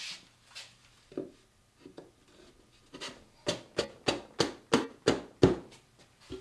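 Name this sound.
bar clamp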